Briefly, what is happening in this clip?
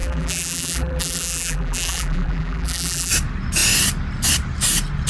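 Rust-Oleum aerosol spray paint can hissing in a rapid series of short bursts, with a few longer sprays mixed in.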